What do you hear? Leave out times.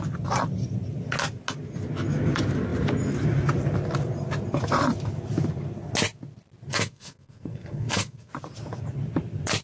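Birch plywood drawer box parts being handled and fitted together on a workbench: light taps, scrapes and clicks of wood on wood.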